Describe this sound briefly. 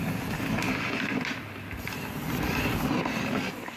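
Opening of an ambient electroacoustic sound-art piece.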